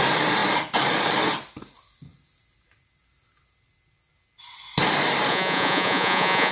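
Hand-held gas torch lit and burning in two bursts of steady hiss, about a second and a half long, then about two seconds long, each cutting off sharply, as the flame is put on a brass fitting to heat it for soldering. The second burst opens with a softer hiss before jumping louder, and a few clicks follow near the end.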